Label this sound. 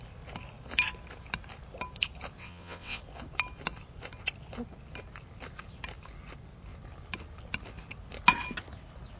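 eating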